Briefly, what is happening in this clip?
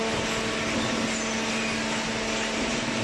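Horizontal hydraulic baler plant running steadily: a continuous mechanical hum with a few held tones that swell and fade over a constant hiss.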